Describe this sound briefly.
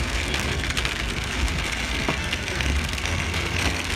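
Steady rain falling on a car's windscreen and roof, heard from inside the moving car over the low rumble of tyres on the wet road.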